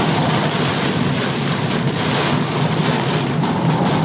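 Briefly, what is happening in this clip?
Torrential rain falling hard on a car's roof and windshield, heard from inside the moving car as a dense, steady hiss, with a low hum of the car under it.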